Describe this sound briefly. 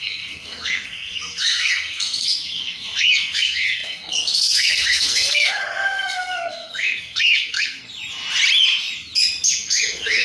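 A flock of cockatiels chirping and calling continuously over one another.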